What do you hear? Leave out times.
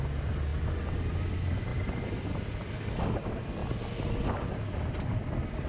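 Heavy wind buffeting the microphone.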